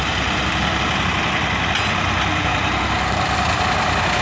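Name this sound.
tractor engine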